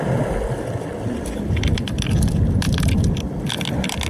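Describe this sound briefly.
Wind rumbling on the microphone.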